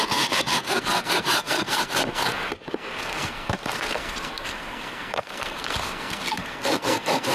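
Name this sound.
hand saw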